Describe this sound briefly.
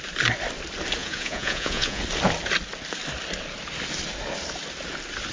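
Mountain bike riding down a wet, muddy enduro trail: steady tyre and rolling noise over the dirt, with a few sharp knocks and rattles from the bike over rough ground.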